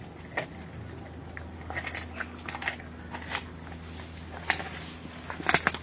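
Rottweiler chewing a raw pork bone: irregular crunches and clicks of teeth on bone, sparse at first and busier from about one and a half seconds in, loudest near the end.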